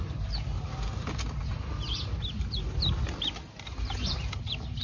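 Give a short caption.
Newly hatched Pekin ducklings peeping.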